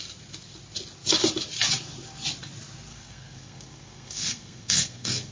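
A strip of paper being folded in half and creased by hand: faint, separate rustles and crinkles, more of them near the end.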